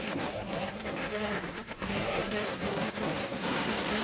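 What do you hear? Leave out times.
An engine running, its pitch shifting up and down.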